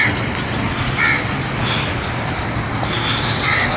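Three short bird calls, one at the start, one about a second in and one near the end, over faint low background noise.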